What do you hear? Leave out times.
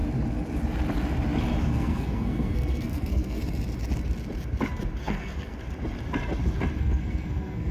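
An EP2K electric locomotive and its train of passenger coaches rolling past as the train arrives: a steady low rumble, with the wheels clicking over the rail joints.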